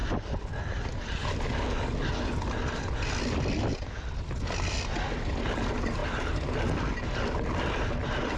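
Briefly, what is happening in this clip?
Wind rushing over the microphone of a mountain bike ridden at race speed, with a steady low rumble.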